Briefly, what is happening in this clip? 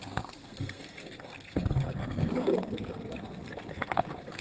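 Muffled underwater water noise heard through a camera's waterproof housing.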